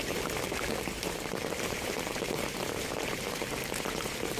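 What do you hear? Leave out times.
Steady rain falling on a surface, with many separate drop hits and an occasional louder single drop.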